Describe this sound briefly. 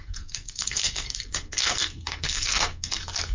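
Plastic foil wrapper of a Panini Contenders football card pack being torn open and crinkled in the hands.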